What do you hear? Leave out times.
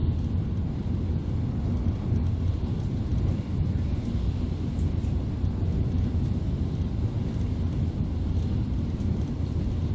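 Steady low rumble and rush of an N700A Shinkansen running at speed, heard from inside the passenger cabin.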